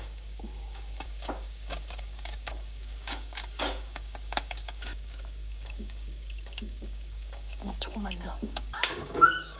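Roasting pork skin crackling and spitting fat in a hot oven: many small, sharp, irregular crackles over the oven's steady low hum, which stops about eight and a half seconds in.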